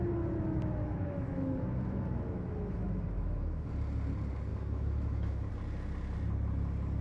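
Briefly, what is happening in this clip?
Cabin sound of a 2006 New Flyer D40i city bus with a Cummins ISL diesel and Allison B400R5 automatic transmission.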